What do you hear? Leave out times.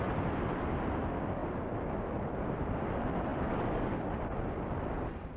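Airflow from a paraglider's flight buffeting a selfie-stick action camera's microphone.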